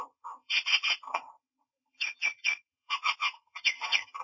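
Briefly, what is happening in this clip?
Common myna calling.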